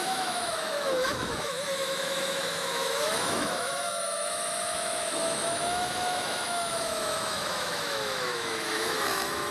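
A ZMR250 racing quadcopter's four Emax 2204 2300kv brushless motors and propellers whine in flight on a 4S battery. The pitch rises and falls with the throttle: it dips briefly twice and sags longer near the end before climbing again.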